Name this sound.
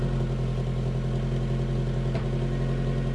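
car engine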